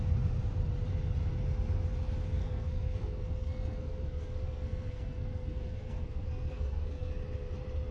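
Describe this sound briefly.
Intermodal freight train rolling past on a mountain grade.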